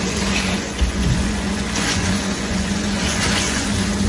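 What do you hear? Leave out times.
Honey barbecue sauce sizzling and bubbling around turkey wings in a cast-iron skillet, an even hiss with occasional small clicks and knocks as silicone tongs turn the pieces.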